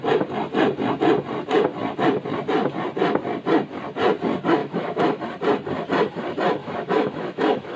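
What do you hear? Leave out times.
Hand saw cutting a thin wooden board with quick, rhythmic back-and-forth strokes, the teeth rasping through the wood.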